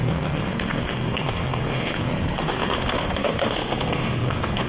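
Computer keyboard keys clicking in short runs of typing, faint over a steady low hum.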